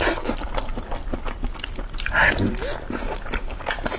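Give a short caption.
Close-miked eating sounds of a person biting and chewing braised pig trotter skin: a steady run of short smacks and clicks from the mouth.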